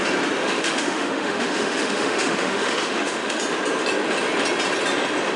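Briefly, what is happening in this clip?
Freight cars of a Norfolk Southern work train, gondolas and boxcars, rolling steadily past at close range: a continuous clatter of steel wheels on rail with a few sharper clanks.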